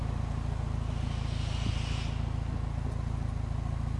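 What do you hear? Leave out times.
Subaru Impreza WRX STi Spec C's turbocharged EJ20 flat-four idling steadily, heard at the exhaust.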